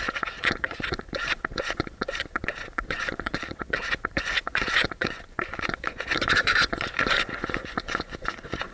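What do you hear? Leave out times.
A Boston Terrier digging in loose soil under a bush to bury a bone: a rapid, uneven run of scratching and scraping as paws and nose work the dirt and twigs.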